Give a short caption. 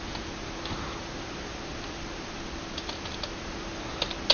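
Computer keyboard being typed on, faint key clicks.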